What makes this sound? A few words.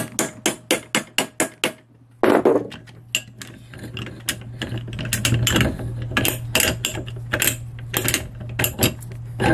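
pipe threader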